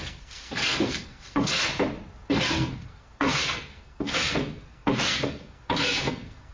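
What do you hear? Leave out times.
Antique wooden coffin plane with a curved sole, pushed in quick repeated strokes across a wooden boat hull's strip planking, shaving the wood to fair the curve.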